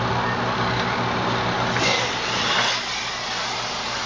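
A truck engine running steadily with an even low hum, and a brief hiss about two seconds in that lasts about a second.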